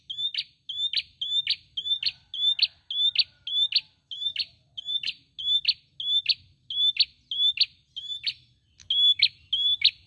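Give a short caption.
A caged prenjak, a small rufous-headed songbird, calling with sharp, high, repeated notes.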